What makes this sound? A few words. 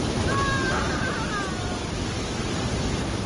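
waterfall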